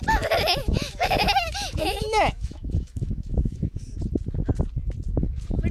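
High-pitched young children's voices for the first two and a half seconds, then mostly a low rumble with faint scattered sounds.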